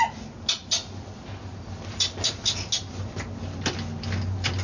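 The tail of a young child's babbling cuts off just at the start, followed by scattered soft clicks and taps, a small cluster of them about two to three seconds in, over a steady low hum.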